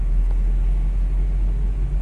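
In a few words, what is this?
car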